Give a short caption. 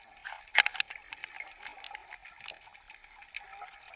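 Water heard underwater during snorkeling: a steady muffled wash scattered with short crackling clicks.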